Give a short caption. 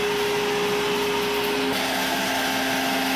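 CNC router spindle running and cutting through an aluminium composite panel, with the dust collection drawing air through the brush shoe: a steady whine over a hiss.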